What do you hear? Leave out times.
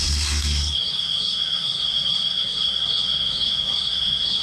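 Crickets trilling quietly.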